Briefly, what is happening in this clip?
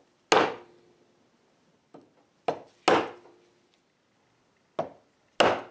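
A wood chisel being struck to cut into an oak table edge: several single hard knocks.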